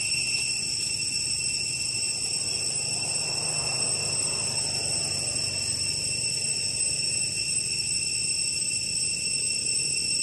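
Steady, high-pitched drone of insects, several constant tones held without a break. A soft swell of broader noise rises and falls about halfway through.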